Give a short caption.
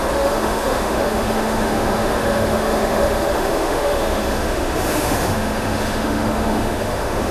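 HiClean HC50B walk-behind scrubber-dryer running, its brush and vacuum suction motors giving a steady hum with a constant low tone as it scrubs and squeegees the floor dry.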